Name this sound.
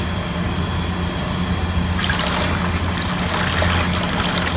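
pouring oil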